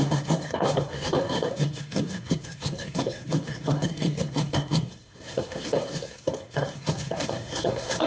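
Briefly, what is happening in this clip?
Wooden pestle grinding wet mint and coriander leaves against the inside of a clay mortar (kundi). It makes quick, continuous scraping and pounding strokes.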